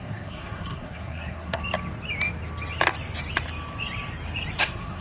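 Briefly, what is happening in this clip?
Sharp metallic clicks of an AR-15 as its upper and lower receivers are pinned back together.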